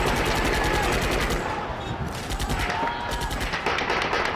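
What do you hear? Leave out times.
Gunfire: a few sharp shots.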